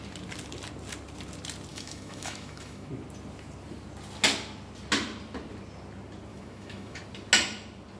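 Clunks and clacks from handling a stainless-steel Stephan food-processing mixer and its lid, over a steady low hum. There are three loud knocks, about half a second in from the middle, then shortly after, and the loudest near the end as the lid is being clamped.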